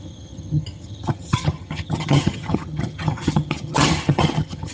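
Badminton rally: sharp cracks of rackets striking the shuttlecock mixed with players' footsteps, starting about a second in, with the loudest crack about four seconds in.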